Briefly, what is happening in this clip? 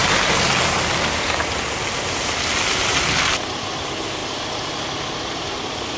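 Cars driving through deep slush: engine hum with tyres churning through wet snow.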